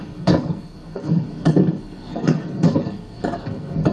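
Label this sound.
clicks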